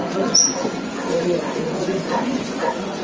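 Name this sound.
voices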